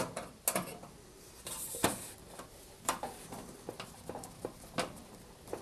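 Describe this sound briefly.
A screwdriver driving screws into a sheet-metal access cover on the back of a cooker, with the panel handled against the cooker's metal frame: scattered metallic clicks, scrapes and knocks.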